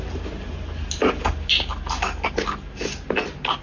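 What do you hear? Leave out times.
Close-miked eating: chewing and biting with wet mouth clicks and a few sharper crunches standing out.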